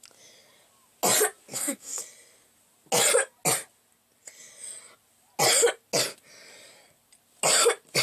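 A girl coughing into her hand in four short fits, two or three coughs each, about two seconds apart; she is losing her voice.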